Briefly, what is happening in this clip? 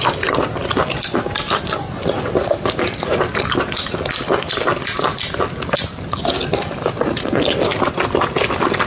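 Close-miked chewing of spicy braised octopus: a steady run of irregular wet mouth clicks and bites as the tentacles are chewed.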